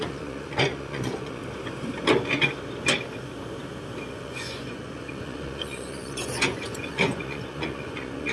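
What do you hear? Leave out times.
Kobelco SK200-8 Super X excavator's diesel engine running steadily as the bucket digs soil.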